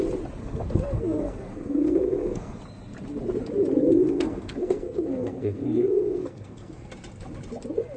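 Flock of rock pigeons cooing, several birds' low coos overlapping in repeated rising-and-falling phrases.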